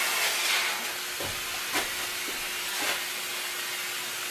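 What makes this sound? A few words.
steam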